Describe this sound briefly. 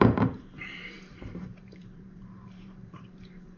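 Drinking glasses set down on a hard tabletop.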